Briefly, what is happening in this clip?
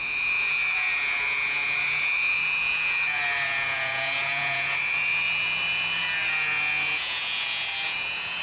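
A small power tool whining steadily at a high pitch that wavers as it bears on the work.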